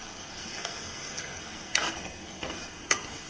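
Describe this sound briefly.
Thick coriander masala sizzling gently in a pressure cooker.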